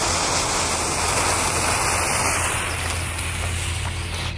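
Fuse of a strobe pot firework burning with a steady hiss as it throws off sparks.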